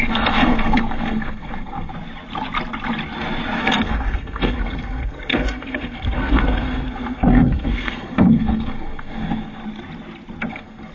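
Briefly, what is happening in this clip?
Water washing and trickling along a sailing dinghy's hull as it moves under sail.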